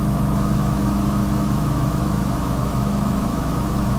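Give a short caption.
A steady mechanical hum with several constant pitches, unchanging throughout.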